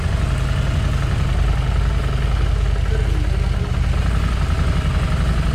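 Harley-Davidson Street Rod 750's liquid-cooled V-twin running at idle with a steady, even low rumble while the bike creeps at walking pace.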